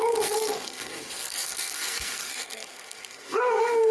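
A dog giving two short whining calls, one at the start and another about three and a half seconds later.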